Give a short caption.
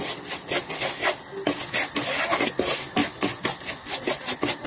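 A wooden spoon scraping and stirring sugar into melted butter in a pan: a steady run of gritty scrapes and light taps.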